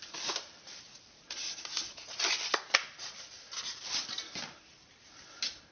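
Plastic bubble wrap rustling and crinkling as it is pulled out of a polystyrene packing box and put down, in irregular bursts with a couple of sharp clicks about two and a half seconds in.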